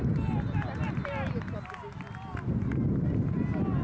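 Several distant voices talking and calling over one another in short overlapping bursts, over a steady low rumble of wind on the microphone.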